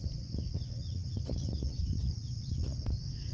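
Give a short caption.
Steady high-pitched chorus of insects such as crickets.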